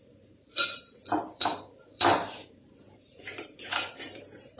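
A spoon clinking and scraping against a glass mixing bowl as butter is mixed into powdered sugar: four sharp clinks in the first half, then quicker, lighter taps near the end.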